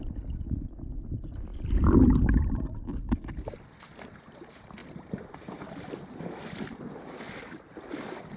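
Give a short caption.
Wind buffeting the microphone over the rush of river water, with a few handling clicks.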